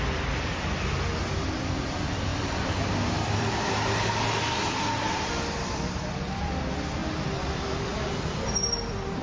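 Diesel engines of intercity coaches running as the buses drive slowly past at close range, over steady street-traffic noise. A brief high-pitched tone sounds about eight seconds in.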